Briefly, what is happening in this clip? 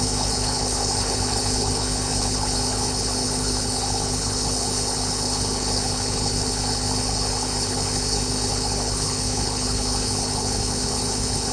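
Compressor nebulizer running during an asthma treatment: a steady motor hum with a high hiss of medicine being misted into the face mask.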